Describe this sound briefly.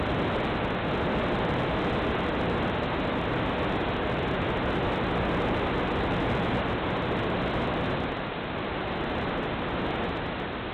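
Steady rush of wind and motor noise from an FPV aircraft in flight, picked up by the onboard camera microphone and carried over the analog video link, with a faint steady motor hum under the hiss.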